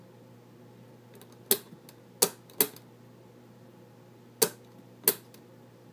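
Mosler 302 combination lock clicking as its dial is turned: seven sharp mechanical clicks at uneven intervals, some in close pairs.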